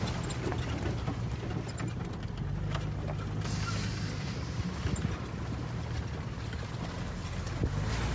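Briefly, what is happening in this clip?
Jeep Wrangler TJ driving over a rough grassy track, heard from inside the open cab as a steady low engine and road rumble with wind on the microphone.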